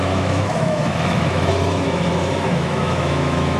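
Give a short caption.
Large farm tractor diesel engines running steadily under load, pulling full silage trailers.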